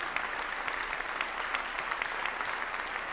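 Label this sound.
applause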